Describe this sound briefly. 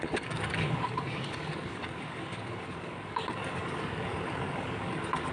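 Wooden spoon stirring and mixing shredded meat in sauce in a glass bowl.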